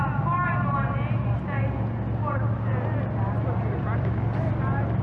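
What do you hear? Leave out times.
Engines of several speedway cars towing caravans running steadily at low speed as they roll along the track.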